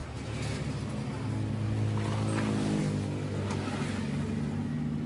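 Yamaha NMAX scooter's single-cylinder four-stroke engine running steadily after a new camshaft set with its bearing has been fitted in place of the collapsed camshaft bearing; it runs normally again.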